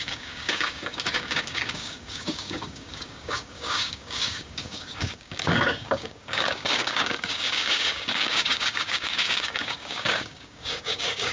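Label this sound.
honeybees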